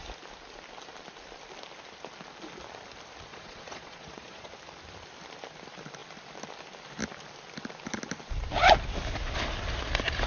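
Freezing rain falling steadily, a light patter with scattered drips. About eight and a half seconds in, a low rumble of wind on the microphone sets in, with louder crackling.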